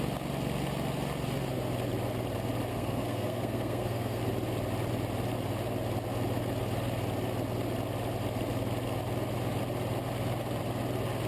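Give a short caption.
Hovercraft engine and fan running steadily at cruising speed, with air rushing past.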